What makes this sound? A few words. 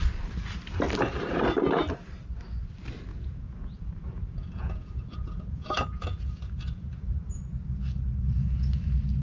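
metal parts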